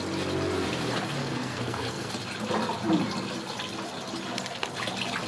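Scissors snipping open a small plastic seasoning sachet, with a few sharp crinkles and snips about three seconds in and again near the end, over a steady rushing hiss like running water.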